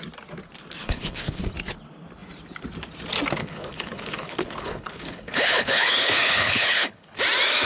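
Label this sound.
chainsaw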